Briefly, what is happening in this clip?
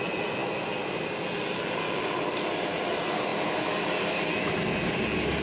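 Model train running along the layout track.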